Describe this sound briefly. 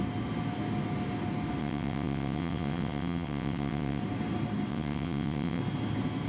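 Steady jet-engine and airflow noise heard inside the cabin of a Boeing 777-300ER moving on the ground, from its GE90 turbofans.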